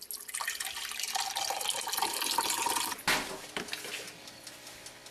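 Coffee poured from a stainless-steel thermal carafe into a mug, a steady pouring stream whose pitch rises slightly as the mug fills. It stops about two and a half seconds in, followed by a sharp knock and a lighter one.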